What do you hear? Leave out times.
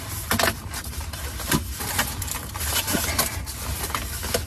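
Cardboard doughnut box being handled and folded shut: scattered rustles, scrapes and light taps.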